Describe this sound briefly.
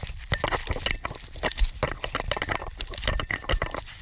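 Bubble wrap crinkling, crackling and popping in a Boston Terrier's mouth as he chews and rips at it, a fast run of sharp cracks.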